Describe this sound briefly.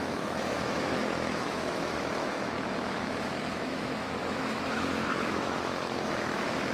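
A field of quarter midget race cars with small single-cylinder Honda four-stroke engines racing around a short oval: a steady, overlapping buzz of many small engines at speed.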